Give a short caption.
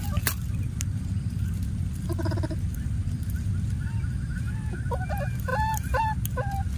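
Baby macaque giving short, arching, high-pitched calls.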